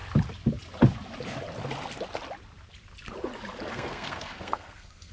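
Canoe paddle strokes: three sharp knocks in the first second, then the paddle swishing and splashing through the water in strokes about two seconds apart.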